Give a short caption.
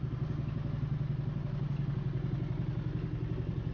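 250 cc Honda motorcycle engine running while riding, with a steady pulsing exhaust note.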